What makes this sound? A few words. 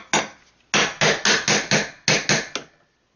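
hammer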